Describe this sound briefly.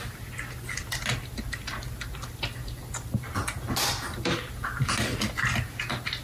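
F2 Savannah cat eating dry kibble out of a plastic food storage bin: quiet, irregular crunches and clicks.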